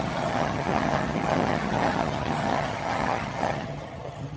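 Great Northern electric multiple-unit train passing close at speed: a steady rush of wheels on rail with a pulsing clatter, fading as it pulls away near the end.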